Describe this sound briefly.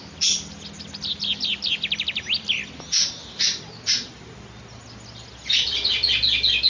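Young budgerigar chicks calling.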